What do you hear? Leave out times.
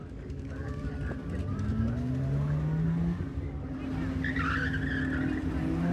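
Several cars accelerating hard away from a start line one after another, their engines revving up in pitch as they pull away.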